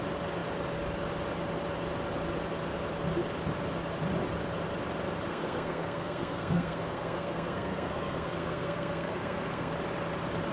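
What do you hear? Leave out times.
A truck's diesel engine idling steadily: a constant hum with a steady whine over a broad rumble.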